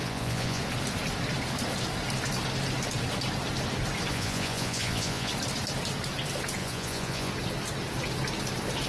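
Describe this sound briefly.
Heavy rain: a steady hiss of downpour, with many sharp ticks of drops hitting hard surfaces close by.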